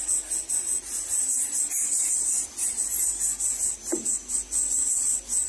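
Insects chirring steadily in a high, rapidly pulsing trill. About three and a half seconds in there is one short note that falls steeply in pitch.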